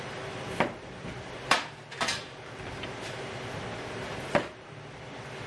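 Chef's knife cutting peeled potatoes in half on a plastic cutting board: a few sharp, irregular knocks as the blade goes through and strikes the board.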